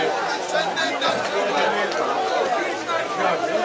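Speech: several people talking at once, voices overlapping with no break.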